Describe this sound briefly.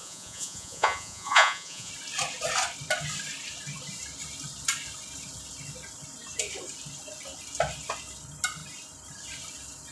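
Metal tongs clinking and scraping against a frying pan as spaghetti is tossed and mixed into tomato sauce, in irregular sharp clinks over a steady background hiss.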